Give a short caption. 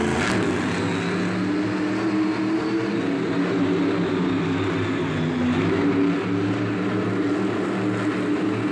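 Monster Energy monster truck's supercharged V8 engine running hard, its pitch rising and falling as the driver works the throttle.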